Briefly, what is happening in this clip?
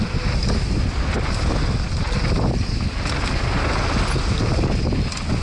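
Wind buffeting a helmet-mounted camera's microphone as a hardtail mountain bike rides fast down a dirt trail, with steady tyre rumble and frequent rattles and knocks from the bike over bumps.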